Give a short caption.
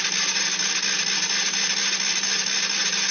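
Honda CB125E single-cylinder engine being cranked over on its electric starter motor with the spark plug out, a steady even whir with no firing. The fresh, never-started rebuild is being spun to prime its oil system.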